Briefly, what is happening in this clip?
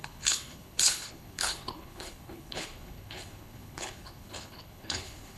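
A person eating close to the microphone: quiet chewing and crunching of raw vegetables and papaya salad.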